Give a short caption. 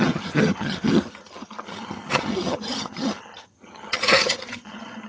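Farrier's steel hoof rasp filing across a horse's hoof horn.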